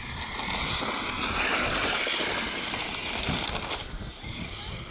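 Arrma Mojave 8S RC truck's brushless motor whining as it drives through tall grass, the sound swelling to a peak about one and a half seconds in and then easing off, with gusty wind buffeting the microphone.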